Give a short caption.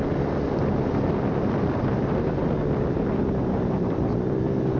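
Yamaha MT-15's 155 cc single-cylinder engine running through an aftermarket Akrapovič exhaust.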